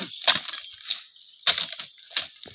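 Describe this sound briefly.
Dry oil palm fronds rustling and crunching with repeated scraping chops as a pole-mounted palm chisel (dodos) is pushed into frond bases and dragged through cut fronds, in irregular bursts. A steady high insect buzz runs underneath.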